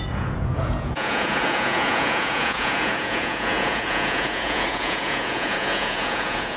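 A steady, loud hiss of a power tool working on the steel frame, starting about a second in and holding even.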